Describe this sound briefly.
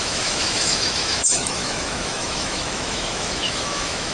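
Outdoor nature ambience.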